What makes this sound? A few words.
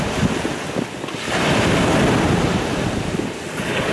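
ocean waves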